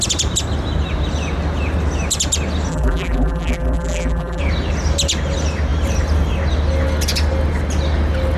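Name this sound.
sparrow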